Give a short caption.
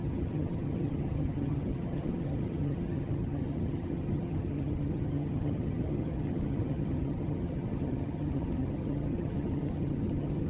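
Airbus A320 cabin noise from a window seat over the wing on final approach: steady engine and airflow noise.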